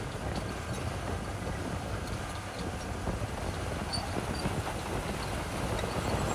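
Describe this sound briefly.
Small crawler bulldozer's diesel engine running steadily under load while its blade pushes and spreads a pile of gravel.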